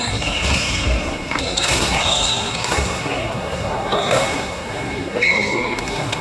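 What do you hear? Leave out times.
Badminton play in a large echoing sports hall: rackets striking the shuttlecock in sharp irregular cracks, and sneakers squeaking on the wooden court many times, over a steady background of many voices.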